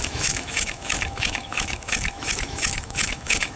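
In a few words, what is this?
hedge shears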